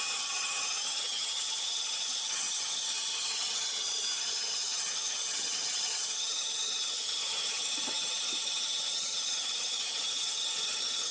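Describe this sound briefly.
Brazing torch flame hissing steadily as it heats a refrigeration compressor's brazed line port to unsweat the joint.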